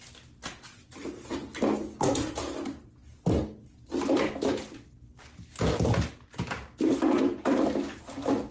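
Toiletries and small items being shifted and set down inside a bathroom vanity drawer and cabinet: a string of irregular clunks and rattles, the loudest knocks about three and a half, six and seven seconds in.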